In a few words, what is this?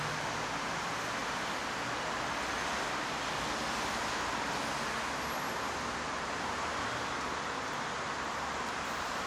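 traffic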